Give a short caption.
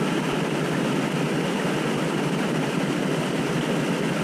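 Steady wind noise on the microphone, an even hiss with no distinct sounds in it.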